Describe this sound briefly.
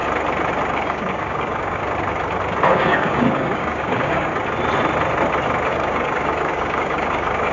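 Remote-control toy road roller driving over loose gravel chips: a steady rumbling crunch that swells louder several times as it rolls.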